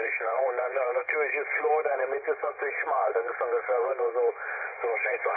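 Single-sideband voice received by an FX-4CR SDR HF transceiver on the 20-meter amateur band and played through its speaker: continuous talk from a distant station, sounding thin and narrow, with no deep lows or crisp highs.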